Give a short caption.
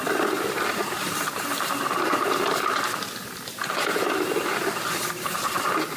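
A cat paws and scratches at the fabric cover of a Cat's Meow toy, a continuous pattering rustle. The toy's small battery motor whirs underneath.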